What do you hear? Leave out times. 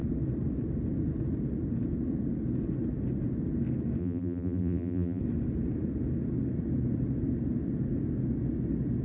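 Steady low rumble of jet engines and rushing air heard inside an airliner cabin in flight.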